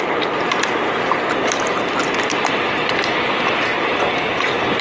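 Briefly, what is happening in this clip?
Small waves lapping against harbour quay steps: a steady wash of water with many sharp, irregular clicks and pops.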